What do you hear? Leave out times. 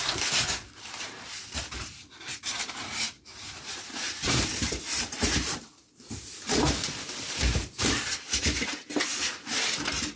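Unpacking a table saw from its cardboard box: irregular rustling and scraping of packaging, with scattered knocks as parts are lifted and set down, broken by short pauses.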